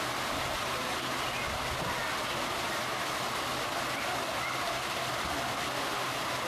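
Steady rush of water from a shower spray splashing into a pool.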